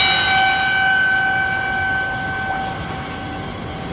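A steady held tone, with fainter higher tones above it, over a low rumble; the tone fades out about three seconds in.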